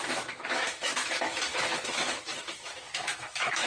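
A paper slip being folded and handled, crackling and rustling in quick irregular bursts.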